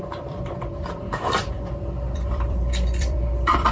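Light clicks and taps of a tin wind-up toy soldier and its packaging being handled, with one louder click about one and a half seconds in and two more close together near the end.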